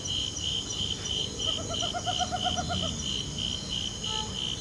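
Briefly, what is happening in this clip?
An owl calling.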